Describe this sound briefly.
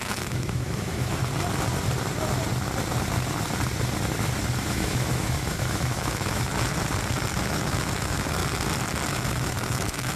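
A long string of firecrackers going off in one unbroken, rapid crackle.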